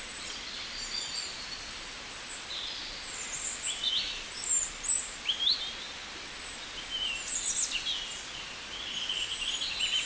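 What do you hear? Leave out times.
Small birds chirping and twittering, many short high calls and quick trills one after another, over a faint steady hiss.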